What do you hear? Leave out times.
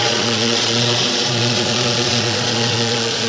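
Multirotor agricultural spray drone's motors and propellers droning steadily as it hovers and comes down to land.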